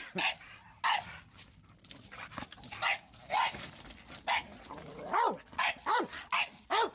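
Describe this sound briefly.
Bulldogs barking in short, quick barks.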